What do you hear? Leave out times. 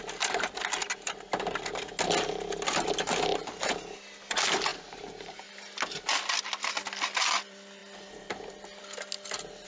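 Scrap steel being unloaded by hand from a pickup truck bed: irregular clanks, bangs and scrapes as sheet-metal panels and a steel hot water tank are dragged across the bed and dropped off. A steady low hum runs underneath.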